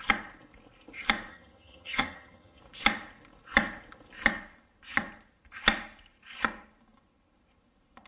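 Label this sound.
knife chopping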